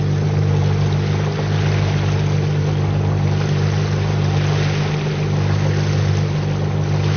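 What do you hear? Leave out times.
A Cornish Crabber sailing boat's engine running steadily under way, with water rushing along the hull.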